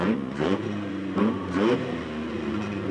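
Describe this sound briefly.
Banger racing car's engine running, heard from inside the cabin, with short sharp revs.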